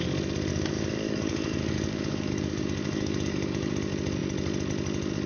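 Kawasaki TD33 brush cutter's 34cc two-stroke engine catching at once on a pull of the recoil starter, without choke or priming, then running steadily at an even speed.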